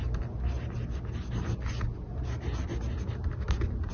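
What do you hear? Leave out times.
Pen scratching on lined paper in quick, irregular strokes as someone writes by hand in cursive, heard close up over a low steady hum.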